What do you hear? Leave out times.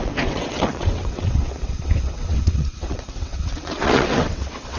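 Large plastic tarp rustling in repeated swishes as it is dragged, shaken out and spread on the ground.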